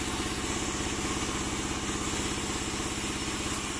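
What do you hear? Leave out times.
Band sawmill running steadily while pine boards are fed through the blade: a continuous mechanical drone with no clear breaks.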